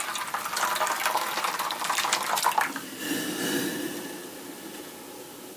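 Boiling water poured into a shallow tray already holding water, a steady splashing trickle that stops about two and a half seconds in and fades away. A faint click near the end.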